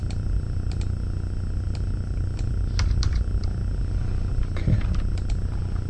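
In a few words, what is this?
mouse clicks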